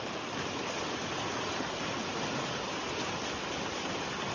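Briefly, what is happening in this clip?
Fast, shallow creek rushing over rock slabs and breaking into white water: a steady, unbroken water noise.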